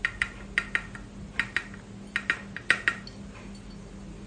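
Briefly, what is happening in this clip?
Metal clinks and taps as a tuna can is pressed down into a stainless-steel mesh sieve to squeeze the oil out of the tuna.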